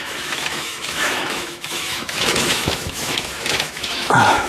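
Soft rubbing and rustling of a cloth being wiped over a bare metal lawn mower deck, degreasing it with acetone, with light knocks as the deck is handled. A brief louder sound about four seconds in.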